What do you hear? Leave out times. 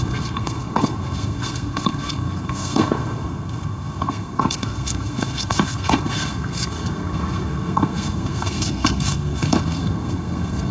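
Tennis balls struck by rackets in a rally.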